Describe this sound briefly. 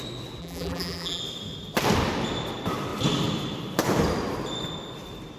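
Badminton rackets striking a shuttlecock in a doubles rally: about six sharp hits.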